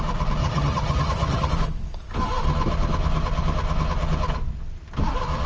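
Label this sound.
car starter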